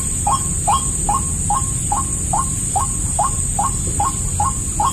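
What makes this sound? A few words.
waterhen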